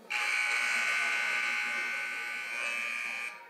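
Gymnasium scoreboard horn sounding once, a steady buzzing blare of about three seconds that starts abruptly about half a second in and cuts off just before the end. It marks the pregame clock running out before tip-off.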